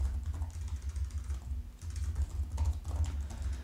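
Typing on a computer keyboard: faint, irregular keystrokes over a low steady hum.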